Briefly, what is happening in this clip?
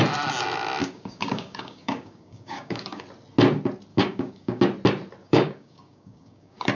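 Plastic filter housing wrenches working the filter housings of an under-sink water purifier as they are tightened.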